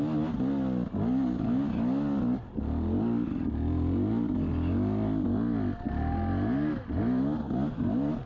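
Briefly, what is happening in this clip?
2017 KTM 250 EXC two-stroke enduro bike engine revving up and down again and again as it is ridden over a rough, rutted trail, with the bike rattling and clattering over the bumps.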